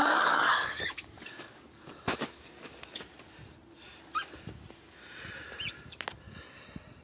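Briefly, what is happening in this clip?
Handling noise from a handheld camera as someone shifts about under a vehicle.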